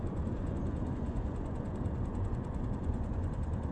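Boat motor running steadily at low speed, an even engine noise with no change in pitch or level.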